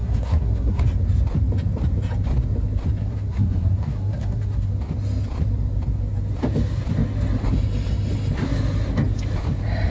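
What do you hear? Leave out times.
Marker pen writing Chinese characters on paper: a run of short, light scratching strokes, over a steady low hum.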